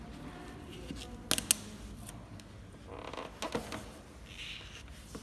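Soft rubbing and rustling of a cotton-gloved finger pressing a vinyl decal and its clear transfer film down onto a motorcycle tank panel, with two sharp clicks about one and a half seconds in.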